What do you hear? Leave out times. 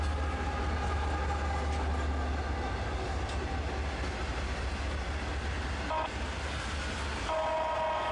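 Diesel locomotive rumbling close by.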